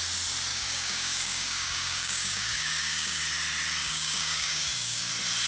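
Airbrush spraying a thin coat of acrylic paint: a steady hiss of air and paint mist that cuts off suddenly near the end.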